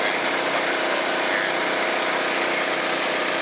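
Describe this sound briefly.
UTV engine running steadily while the machine drives at an even pace, a constant hum of several stacked tones.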